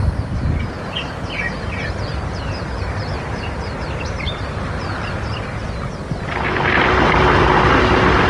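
Small birds chirping over a low rumble. About six and a half seconds in, this gives way to a tugboat's water cannon spraying a high arc of water: a louder, steady hiss of falling spray with a steady hum from the boat.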